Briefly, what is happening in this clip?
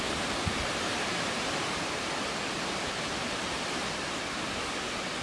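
Gusty wind.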